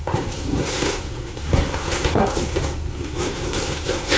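Lace-up boots shifting and stepping on a tile floor: a handful of scattered knocks and scuffs.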